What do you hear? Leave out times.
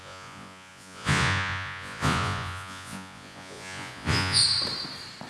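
Basketball being dribbled on a hardwood gym floor: irregular bounces that echo in the large hall.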